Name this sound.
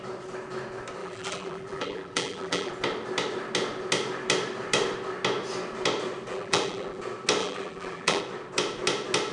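paint roller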